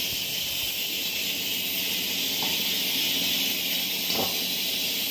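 Steady hiss from a commercial kitchen's gas stove and wok, with a couple of faint clinks from a ladle.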